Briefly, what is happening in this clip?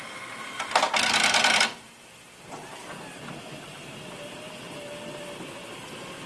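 Electric motor of a van's remote-controlled wheelchair lift and powered side doors running with a steady whine as the lift platform folds up and the doors close.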